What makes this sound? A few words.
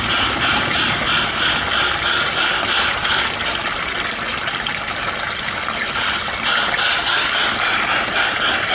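model train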